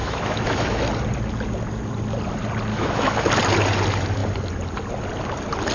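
Small waves lapping and sloshing, with no clear rhythm, swelling about three and a half seconds in and again near the end.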